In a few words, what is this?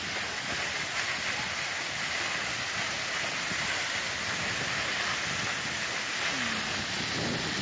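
waterfall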